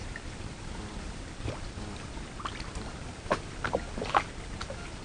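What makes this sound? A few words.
beaver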